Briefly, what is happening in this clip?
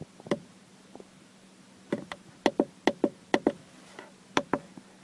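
A series of sharp plastic clicks from car control buttons being pressed and released to scroll the instrument-cluster display menu.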